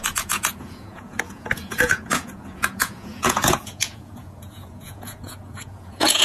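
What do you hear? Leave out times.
Thin pin scratching pressed makeup powder out of palette pans, in quick runs of short strokes, with a few louder single scrapes in the later part.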